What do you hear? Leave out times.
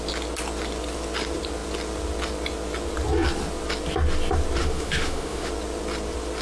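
Close-miked chewing with wet mouth clicks and pops.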